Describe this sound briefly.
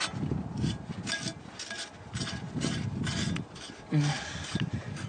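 Gloved hand unscrewing the rusty wing nut on a car's air cleaner lid: a run of rough scraping and grating as the corroded nut turns on its threaded stud and the glove rubs the lid.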